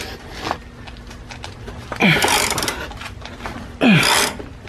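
A man grunting with effort four times, each a short strained grunt falling in pitch with a rush of breath, as he heaves on a socket wrench to turn out a stuck broken drain-valve stub. Faint clicks come between the grunts.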